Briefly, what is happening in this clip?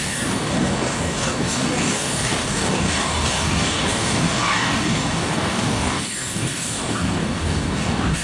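Freight train of tank cars rolling past close by: a loud, steady rumble and rattle of steel wheels on the rails, with brief high wheel squeals now and then.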